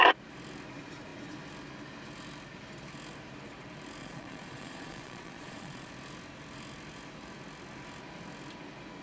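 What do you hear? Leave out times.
Freight train's gondola cars rolling past over a grade crossing, a steady rumble and rattle of steel wheels on the rails.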